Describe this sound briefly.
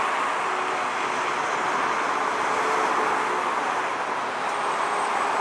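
Airbus A320neo airliner's jet engines running on landing approach and touchdown: a steady, continuous rush with faint humming tones beneath it.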